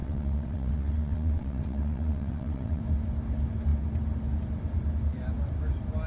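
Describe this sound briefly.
Cabin noise inside an Embraer ERJ 145 during descent: a steady, deep rumble of airflow and the rear-mounted Rolls-Royce AE 3007 turbofans, with a constant hum running underneath.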